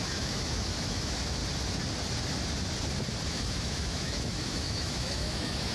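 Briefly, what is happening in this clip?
Iguazú Falls at the Devil's Throat: a massive volume of water plunging into the gorge, heard close up as a loud, steady roar of rushing water.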